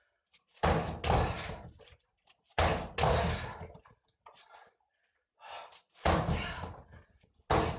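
Roundhouse kicks landing on the ribs of a freestanding torso punching dummy: five heavy thuds, each dying away over about a second, with a longer pause between the second and third.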